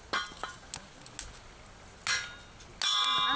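A steel hammer striking a metal splitting wedge driven into a firewood log: three sharp clanging blows with a high metallic ring, the last the loudest and ringing on.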